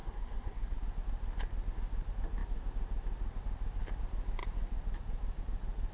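Steady low rumble with a few light clicks and taps scattered through it, from a quarter-inch chisel picking at the sealant along the edge of a sealed thermal glass pane.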